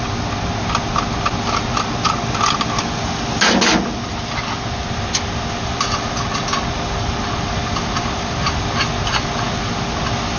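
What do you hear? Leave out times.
A screwdriver fastens a sheet-metal thermostat bracket to a metal plate by hand, giving scattered small clicks and clinks.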